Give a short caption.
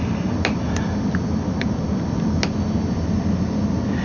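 Hobby knife blade cutting a small plastic kit part free of its sprue: a few sharp clicks as it snips through.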